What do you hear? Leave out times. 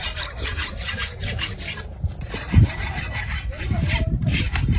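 A large curved steel fish-cutting knife being sharpened on a flat sharpening stone, its blade scraped back and forth across the stone in quick, rasping strokes.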